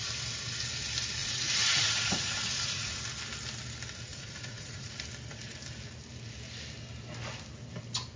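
Pork sausage patties sizzling in fat in a nonstick frying pan while they are lifted out with a spatula, the heat just turned down to medium-low. The sizzle swells about one and a half seconds in, then fades away, with a light tap near the end.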